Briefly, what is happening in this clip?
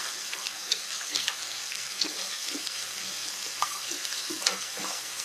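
Duck slices sizzling in a frying pan, a steady hiss, with scattered light clicks of chopsticks and a spoon against the bowls.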